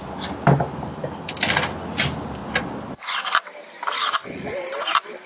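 Cordless drill driving screws in several short bursts, a fraction of a second each, into the enclosure's panel edge, after a few faint handling clicks.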